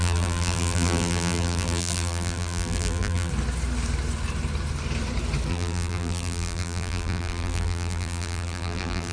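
Tractor engine running steadily as it drives a front-mounted wheat reaper through the crop, its low hum slowly fading as the machine moves away.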